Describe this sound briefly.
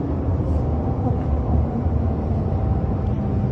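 Metro train running, heard from inside the carriage: a steady low rumble with a thin steady whine above it.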